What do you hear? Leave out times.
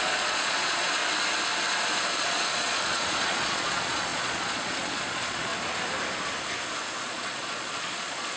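Mebor horizontal band sawmill running and cutting a squared timber beam: a steady hiss with several steady high whining tones.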